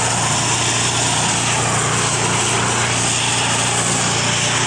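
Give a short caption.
Pressure washer running steadily with a foam cannon spraying onto a car: a constant motor and pump hum under the hiss of the spray.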